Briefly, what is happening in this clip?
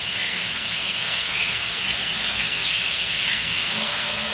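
Shower running: a steady hiss of water spraying down onto a person standing in a tiled shower stall.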